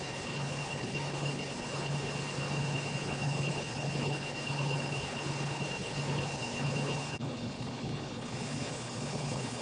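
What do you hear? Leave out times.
Belt grinder running while a 1084 steel knife blank is ground against the abrasive belt: a loud, steady grinding hiss over the motor's hum.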